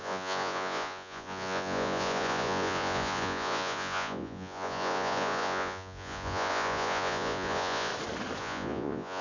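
Wind buffeting the microphone and the hiss of snow sliding under a rider coming down a ski slope. The noise is loud and swells and drops away about four times.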